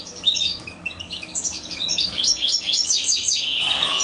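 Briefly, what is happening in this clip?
European goldfinch nestlings begging: a steady stream of rapid, high, thin chirps, the sound chicks make while being fed by the female.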